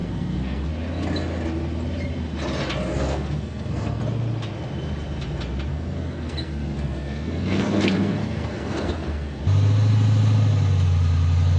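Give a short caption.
Engines of full-size 4x4 trucks running at low revs and rising and falling as they crawl the trail.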